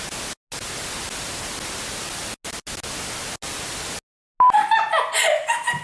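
TV static hiss used as a transition effect over colour bars, cutting out briefly a few times and stopping about four seconds in. Girls' voices start loudly near the end.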